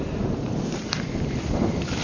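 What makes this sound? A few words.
footsteps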